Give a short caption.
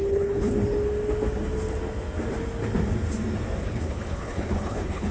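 Keikyu 600 series electric train running, heard from on board: the traction motors' whine climbs steadily in pitch as the train gathers speed, over the constant rumble and clatter of the wheels on the rails.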